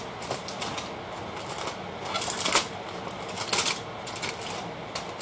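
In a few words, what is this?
aluminium foil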